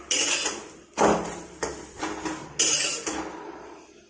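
Steel spatula scraping and clinking against a steel kadhai as a paratha is turned and lifted out, a handful of sharp scrapes with the loudest about a second in.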